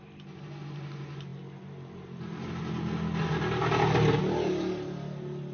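A motor vehicle engine passing by: it swells to a peak about four seconds in, then fades.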